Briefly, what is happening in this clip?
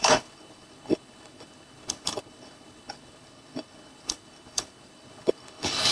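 Handling noise from a hand holding a smartphone: scattered sharp clicks and taps.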